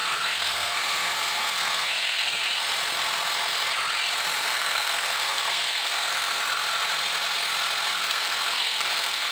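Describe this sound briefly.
Electric angle grinder with a sanding disc, running loud and steady as it sands a bamboo frame.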